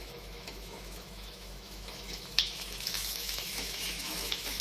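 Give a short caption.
Beaten eggs frying in a nonstick pan on a gas burner.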